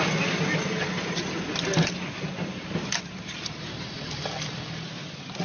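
A car engine idling steadily, with two sharp clicks about a second apart near the middle.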